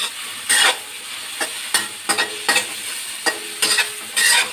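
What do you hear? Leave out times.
Eggplant strips sautéing in oil in a steel wok, a steady sizzle.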